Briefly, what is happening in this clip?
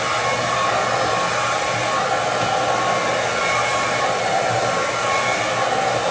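Handheld hair dryer with a comb attachment running steadily as it blows out natural hair: an even rush of air with a steady high whine.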